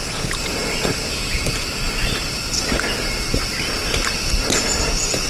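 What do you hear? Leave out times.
Footsteps of someone walking over a leaf-littered forest trail.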